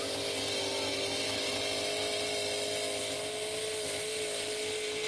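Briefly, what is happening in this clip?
Engine of a 6,200 lb two-wheel-drive super stock pulling truck running hard under full load as it drags a pulling sled, its note held at a steady high pitch with its rear tyres spinning in the dirt.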